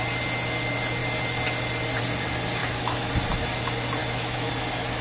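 Steady machine hum with a constant pitch, with a faint thin whine that stops about one and a half seconds in. A few soft knocks come in the second half.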